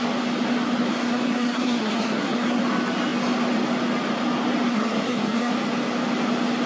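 Steady low mechanical hum with one constant drone under an even wash of noise, like distant heavy machinery running.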